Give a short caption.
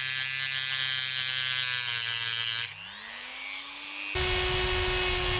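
Dremel rotary tool with a thin cut-off disc cutting through a Wi-Fi card's circuit board.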